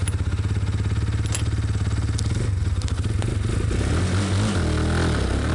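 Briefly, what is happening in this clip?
Falcon Speedfire 250 motorcycle's 250 cc engine idling steadily.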